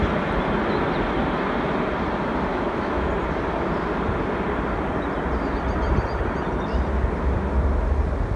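Airbus A330-200 jet engines heard from a distance as the airliner lands and rolls out, a steady broad rumble. From about five and a half seconds in, wind buffets the microphone in uneven gusts and a few faint bird chirps come through.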